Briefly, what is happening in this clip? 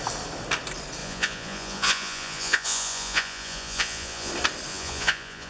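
Footsteps climbing a wooden staircase.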